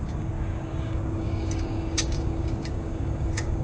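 A few sharp metallic clicks and ticks as hands work at the clamps on a truck's EGR flex pipe in the engine bay, over a steady low rumble and a faint steady hum.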